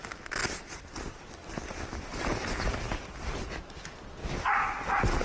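Footsteps rustling and snapping through dry brush and undergrowth, with a dog barking for about a second near the end.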